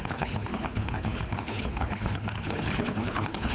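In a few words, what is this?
horse hooves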